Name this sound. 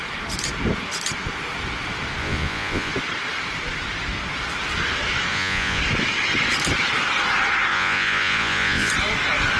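jet engine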